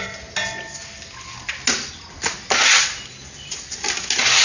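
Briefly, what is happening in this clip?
Stiff broom sweeping a wet concrete floor: a run of irregular swishing, scraping strokes.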